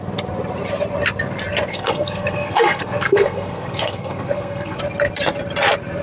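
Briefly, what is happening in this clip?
Scattered small drips and clicks, about a dozen irregular ones, over a faint steady hum.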